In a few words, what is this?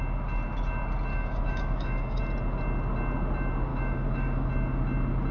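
train horn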